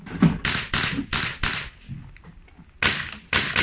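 .22 LR rimfire rifle fired rapidly in a minirifle stage: four quick shots, a pause of over a second, then three more.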